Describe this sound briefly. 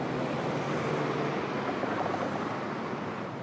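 Street trams rolling along city tracks among road traffic: a steady rumble of tram wheels on the rails and running gear, mixed with passing cars.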